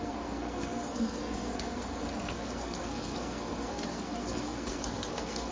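Eggs sizzling steadily in a small cast-iron skillet while a silicone spatula pushes and turns them, with light crackles and taps that come thicker in the second half.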